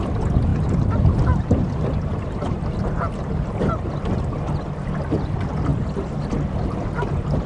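Canada geese giving scattered short honks over the steady low hum of a boat's motor.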